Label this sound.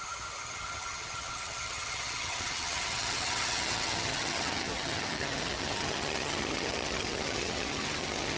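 freight train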